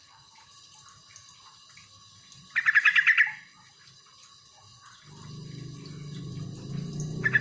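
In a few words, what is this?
bulbul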